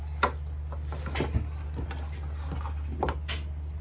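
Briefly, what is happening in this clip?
Plastic buckles and straps of a LennyLamb baby carrier clicking and knocking against a wooden bench as the carrier is handled and folded: about a dozen irregular knocks, over a steady low hum.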